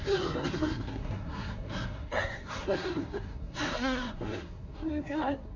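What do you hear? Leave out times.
Two women gasping, sobbing and whimpering in short broken breaths.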